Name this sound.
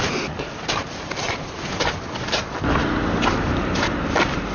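footsteps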